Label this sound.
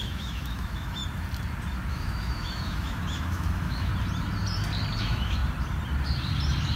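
birds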